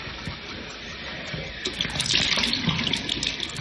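Cold tap water splashing at a bathroom sink as face wash is rinsed off a face: faint at first, with louder splashes from about two seconds in.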